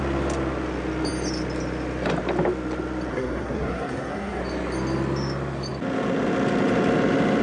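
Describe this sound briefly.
Diesel engine of compact heavy equipment running steadily.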